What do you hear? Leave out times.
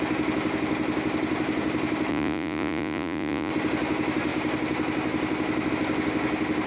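Engine idling steadily, an even hum that holds the same speed throughout with no load or revving.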